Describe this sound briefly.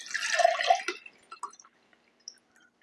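Diet cranberry grape juice poured from a plastic bottle into a glass.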